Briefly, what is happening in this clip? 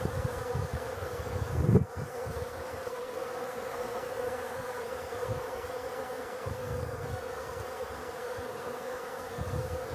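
Steady buzzing hum of a crowd of honeybees flying and landing around a bee waterer.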